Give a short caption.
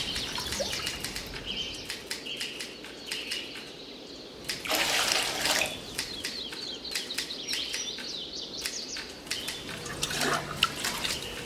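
Birds chirping.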